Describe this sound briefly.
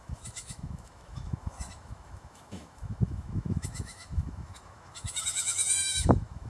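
Kinder goat kids bleating.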